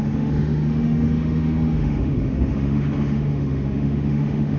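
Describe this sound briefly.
Snowmobile engine running at low speed, its pitch dropping and climbing back several times as the throttle is eased off and on while the sled creeps along.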